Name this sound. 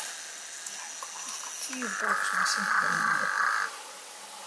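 ambience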